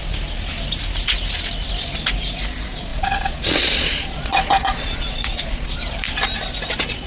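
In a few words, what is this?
ambience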